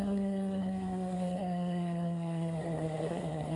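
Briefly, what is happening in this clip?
Mini stock race car's engine at racing speed, heard from inside the cockpit.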